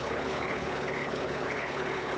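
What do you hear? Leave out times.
An old forklift's engine running steadily, its speed stepping up and down a few times as the lift is worked and driven. Scattered metallic knocks and clanks come over it.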